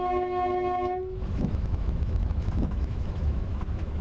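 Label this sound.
train horn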